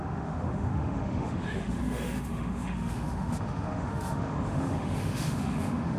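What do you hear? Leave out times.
Road traffic noise.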